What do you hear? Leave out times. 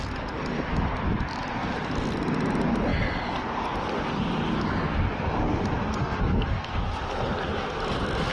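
Wind buffeting the microphone, an uneven low rumble over a steady hiss, with traffic noise from the adjacent highway bridge.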